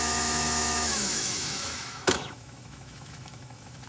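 An electric motor in a household appliance running with a steady hum, then winding down and stopping about a second in, followed by a single sharp knock.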